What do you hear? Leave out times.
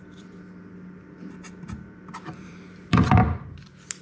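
Clicks and knocks of a xenon headlight ballast and test probes being handled on a wooden workbench, over a faint steady hum.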